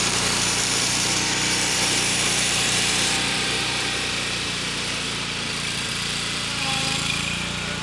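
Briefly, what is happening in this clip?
Zero-turn riding mower's engine running steadily as the mower drives down a steep hill and back up. A whine sits over the engine note.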